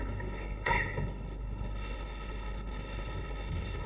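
A sharp clink against a glass bowl just under a second in, then dry sesame seeds pouring into the bowl with a steady, high hiss.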